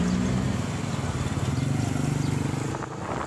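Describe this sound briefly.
Small motorbike engine running while riding through town traffic, its pitch shifting with speed.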